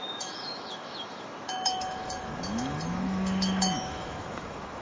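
Cowbells clanking at irregular intervals, with one cow's moo about two and a half seconds in that rises in pitch and then holds for about a second, the loudest sound.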